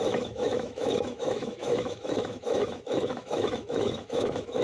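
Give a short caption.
Homemade pump drill with a metal flywheel, its bit a round chainsaw file, grinding into a clay brick. Quick, even pumping strokes give a pulsing rasp.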